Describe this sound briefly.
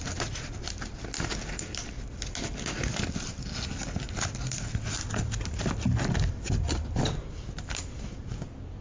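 A cardboard shipping parcel being cut open with a knife and its packing tape torn off, with rasping, crinkling packaging and scattered sharp clicks from handling.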